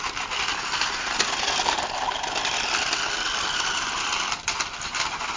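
Toy radio-controlled quad bike's small electric motor whirring as it drives over brick paving, with its plastic wheels rattling and clicking on the block joints.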